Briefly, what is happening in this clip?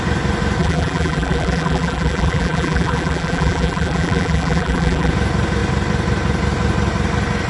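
Motorcycle engine idling steadily.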